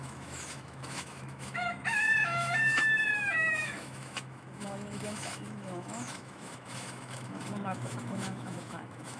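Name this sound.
rooster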